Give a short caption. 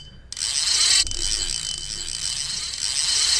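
Fast, high-pitched mechanical ratcheting.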